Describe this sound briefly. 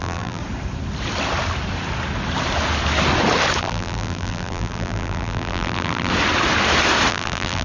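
Small sea waves washing up onto a sandy beach, about four swells of surf rising and falling.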